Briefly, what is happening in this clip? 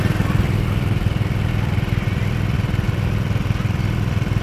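Small engine of a water pump running steadily, pumping water out of a pond so the fish can be caught.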